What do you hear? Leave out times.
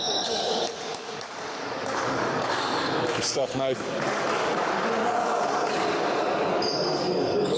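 Sounds of a basketball game in a large sports hall: a ball bouncing on the wooden court, trainers squeaking sharply a couple of times, and players' voices calling out.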